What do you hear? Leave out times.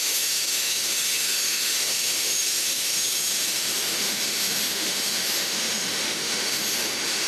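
Freight train's covered hopper cars rolling past, steel wheels running on the rails with a steady high-pitched squeal.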